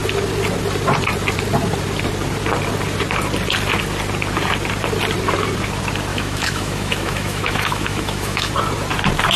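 Fingers pulling apart roasted chicken inside a plastic roasting bag: scattered wet, sticky clicks and tearing of meat and skin, with a louder cluster of crackles near the end.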